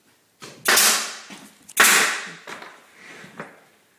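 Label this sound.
bang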